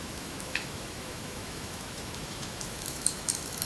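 Popping candy, like Pop Rocks, crackling in a mouth: faint scattered pops and crackles that come thicker near the end.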